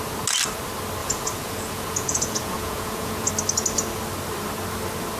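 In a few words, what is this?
camera shutter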